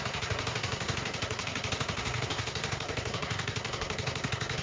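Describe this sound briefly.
Engine of a water-well drilling rig running steadily under load, with a knocking rattle from the drilling.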